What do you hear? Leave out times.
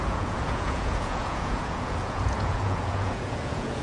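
City street ambience.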